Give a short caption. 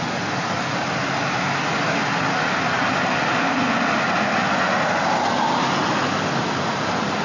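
City street traffic noise: engines of passing cars and a steady road hum.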